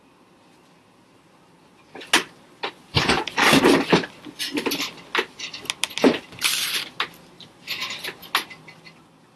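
Handling noise as the recording device is picked up and set down at a new angle: a string of uneven clicks, knocks and rustles of clothing and hands on the device, starting about one and a half seconds in and stopping near the end, loudest about three and a half seconds in.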